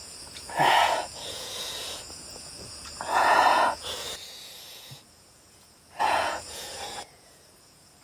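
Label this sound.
breathing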